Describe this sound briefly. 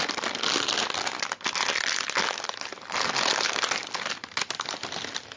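Crinkly plastic snack bag being handled and pulled open: an uneven run of crinkling and crackling.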